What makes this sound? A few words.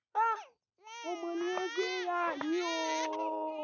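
baby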